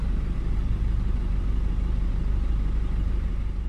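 Steady low rumble of a running engine, fading out near the end.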